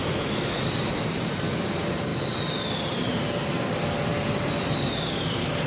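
Haas CNC vertical machining center cutting inside its enclosure, with a steady hiss of coolant spraying against the window. Over it a high spindle whine rises about half a second in, holds, and falls away near the end.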